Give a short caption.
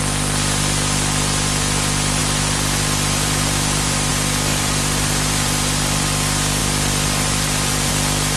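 Steady, unchanging hiss with a low electrical hum underneath: background noise from the recording setup or the room's machinery, with no distinct events.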